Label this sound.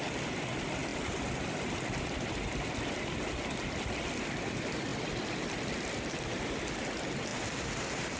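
rain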